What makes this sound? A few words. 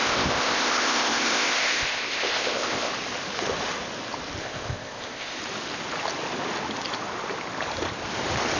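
waves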